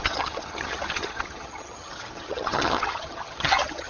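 Water splashing and trickling in irregular bursts, louder in the second half.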